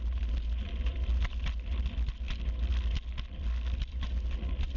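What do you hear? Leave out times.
Steady low rumble of wind buffeting the microphone of a camera on a moving bicycle, mixed with road vibration, beginning sharply as the ride gets under way; faint passing traffic under it.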